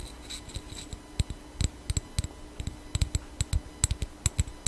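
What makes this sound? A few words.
fingernail tapping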